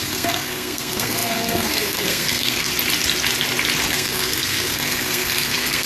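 Hot oil sizzling and crackling steadily in a frying pan as sliced onions are added to frying curry leaves, ginger, garlic and green chillies.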